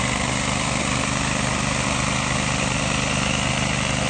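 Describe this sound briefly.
Garden tractor's small engine running steadily under load while driving a front-mounted snowblower that throws snow.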